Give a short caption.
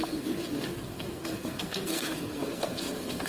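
Puppies tussling on spread newspaper: irregular crinkling, rustling and claw scratches on the paper, with a faint, low, wavering voice-like sound underneath.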